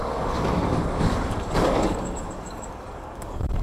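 Wind rushing over a bike-mounted camera's microphone while riding, with road traffic behind it; the rush swells and fades about two seconds in.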